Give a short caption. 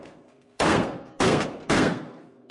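AK-pattern rifles fired into the air as a funeral gun salute: six single shots at uneven intervals, each with a fading echo.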